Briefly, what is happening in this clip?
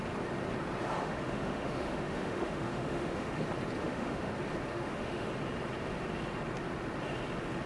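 A car driving.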